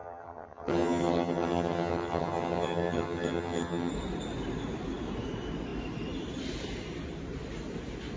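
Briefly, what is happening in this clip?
New York City subway train running into the station: wheels and motors make a loud rumble, with thin squeals from the wheels and brakes.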